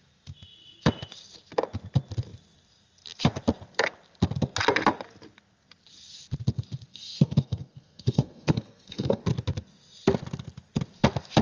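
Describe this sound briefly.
Computer keyboard typing: irregular, fairly loud keystrokes, with quick runs of several keys in a row and short pauses between them.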